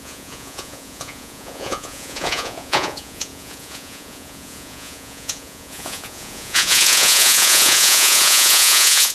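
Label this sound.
bowl mixing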